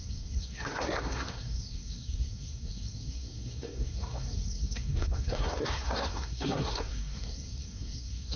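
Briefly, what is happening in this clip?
A hooked mrigal carp thrashing and splashing at the water's surface as it is played in on a fishing line.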